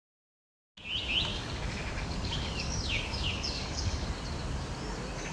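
Silence for about a second, then small birds singing, quick chirps and trilled phrases, over a steady low rumble of outdoor noise.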